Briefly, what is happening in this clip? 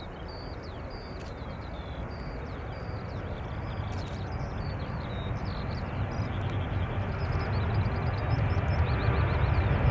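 Boeing 737's twin jet engines at takeoff thrust during the takeoff roll and climb-out.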